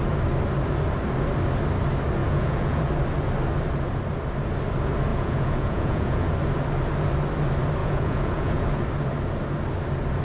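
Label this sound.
machinery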